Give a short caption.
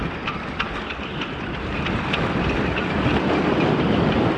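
Gale-force wind of about 70 mph howling and buffeting the microphone in surging gusts.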